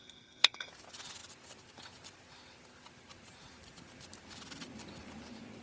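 Small handling noises from a brake pad being cleaned: one sharp metallic click about half a second in, then faint ticks and light rustling.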